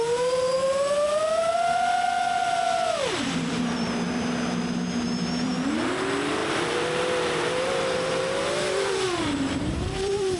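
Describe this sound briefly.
FPV quadcopter's brushless motors and propellers whining, the pitch rising and falling constantly with the throttle.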